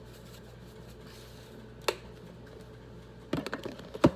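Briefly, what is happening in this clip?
Spice jars being handled: a handful of sharp plastic clicks and knocks from lids and shakers.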